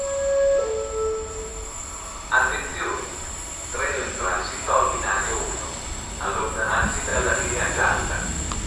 train, station
on train station